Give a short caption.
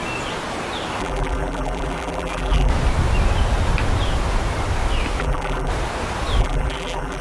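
Bonsai scissors snipping through tree roots: several sharp, scattered snips.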